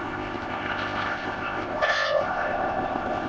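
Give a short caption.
Two ČD diesel locomotives hauling a passenger train.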